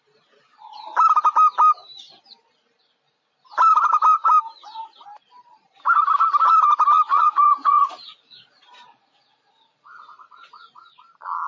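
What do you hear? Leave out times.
Young zebra dove (perkutut, Geopelia striata) singing: repeated phrases of fast, pulsing coos with short pauses between them, about a dozen phrases in all.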